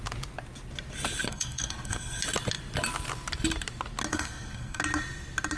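Handling of a metal insulated water bottle close to the microphone: a series of sharp taps and clicks on its body and cap, some with a short metallic ring, in clusters from about half a second in.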